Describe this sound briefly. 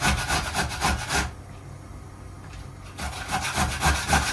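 Food being grated on a metal box grater: quick, rhythmic scraping strokes in two runs.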